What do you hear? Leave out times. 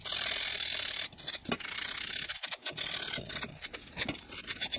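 Scouring pad scrubbing the cast aluminium spokes of a motorcycle wheel, a steady rasping rub broken by three sharp knocks, cleaning the cast metal ready for paint.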